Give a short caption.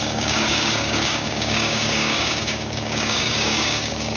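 Industrial clothes crusher running and shredding textile scraps.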